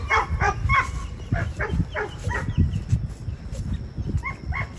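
A dog barking in short, repeated yips: a quick run of about four in the first second, then scattered fainter ones.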